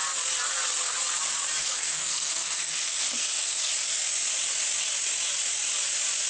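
Angle grinder fitted with a sanding disc running steadily with a high whine as it sands wood.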